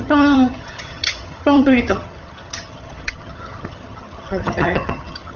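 Tableware during a meal: a few light clicks and clinks of dishes and a glass bowl, along with three short vocal sounds from the diners.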